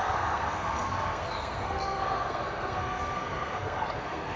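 Basketball game sounds in a gym: a basketball bouncing on the court amid background voices, in an echoing hall.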